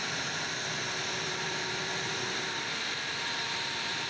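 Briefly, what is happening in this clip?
Large standby diesel generator set running steadily under load after a mains power failure, a loud constant drone with a steady hum.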